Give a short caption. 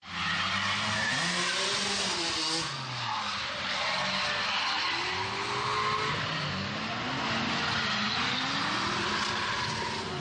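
Drift cars sliding through the corners: engines revving hard, their pitch rising and falling again and again, over a continuous screech of tyres spinning sideways.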